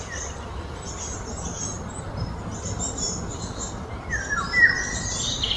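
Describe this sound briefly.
Outdoor ambience of high-pitched calls from wild birds and insects.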